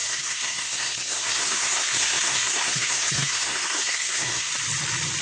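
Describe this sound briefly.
Marinated chicken pieces deep-frying in hot oil.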